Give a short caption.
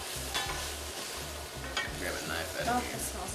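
A wooden spoon stirring mushrooms and vegetables sautéing in a red enamelled cast-iron pot, with a steady sizzle.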